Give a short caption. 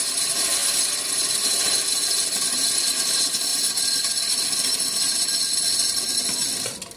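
Hand-chain hoist under heavy load: the hoist's ratchet pawl clicking and its chain rattling without a break as the hand chain is hauled to lift a turbine pump and its column pipes out of a borehole.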